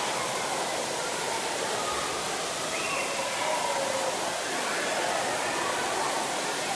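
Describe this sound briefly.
Steady rush of moving and splashing pool water under a constant babble of many voices.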